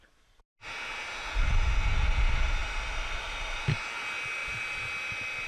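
Heat gun blowing steadily, with a thin fan whine in the hiss, as it shrinks heat-shrink butt splice connectors on wiring. It starts about half a second in, with a low rumble for about a second near the start and a single click about three and a half seconds in.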